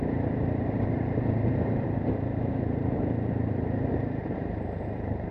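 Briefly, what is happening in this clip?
AKT TT 250 Adventour's single-cylinder engine running at low speed in traffic.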